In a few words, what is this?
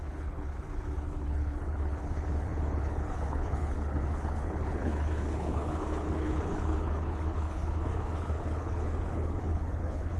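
motorcycle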